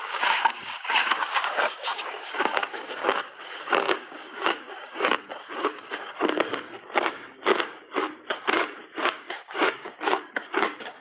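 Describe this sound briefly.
Close-miked crunching of a big bite of refrozen ice block being bitten off and chewed.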